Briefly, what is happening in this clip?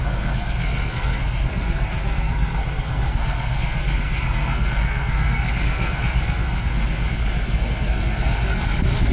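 Wind buffeting the microphone over a steady low outdoor rumble.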